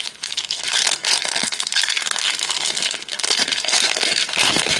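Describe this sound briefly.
Foil wrapper of a 2018 Panini Rookies and Stars football card pack crinkling and crackling as it is handled and torn open.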